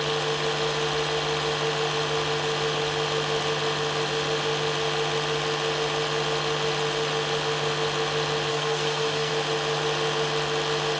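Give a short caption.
Steady electrical hum: a constant mid-pitched tone over a lower drone, with faint hiss. This is the background noise of a silent film transfer that has no soundtrack.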